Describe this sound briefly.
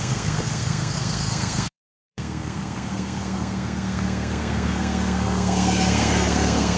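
A motor vehicle engine running steadily, with a low hum.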